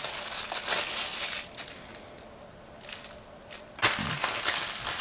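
Plastic packaging being handled: the clear plastic bag around a small boxed pair of earbuds crinkles and crackles for about two seconds, then goes nearly quiet. About four seconds in, a padded bubble mailer starts rustling and crackling.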